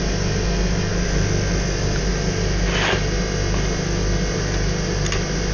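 A steady low hum, with one short sharp click a little before the middle and a fainter click about two seconds later.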